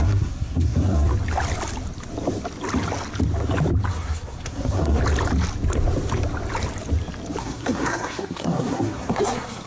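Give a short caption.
Paddling a kayak on a lake: water splashing and lapping at the paddle and hull.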